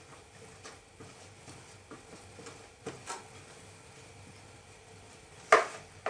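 Spatula scraping and knocking against a plastic mixing bowl as cake batter is scraped out into a baking pan. Faint scrapes and ticks, a couple of soft knocks about three seconds in, and two sharper knocks near the end, the first the loudest.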